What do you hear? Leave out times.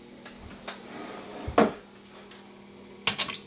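A steady low electrical hum from powered bench equipment, broken by a handful of short sharp clicks and knocks.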